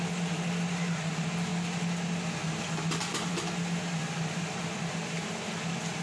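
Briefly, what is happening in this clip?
Batter-coated cauliflower balls deep-frying in hot oil in a steel kadhai, the oil sizzling and bubbling steadily, with a steady low hum running under it.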